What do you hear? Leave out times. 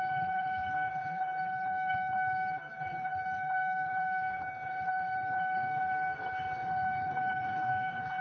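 Railway level-crossing warning alarm sounding continuously: one steady high tone with a slight regular pulse, signalling that the barrier is down for an approaching train. Motorbike engines idle underneath.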